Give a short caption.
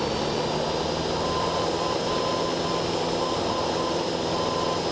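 Cessna 172N's four-cylinder Lycoming engine and propeller droning steadily in cruise under a constant rush of wind.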